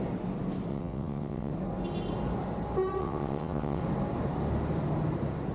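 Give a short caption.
Steady road-vehicle noise.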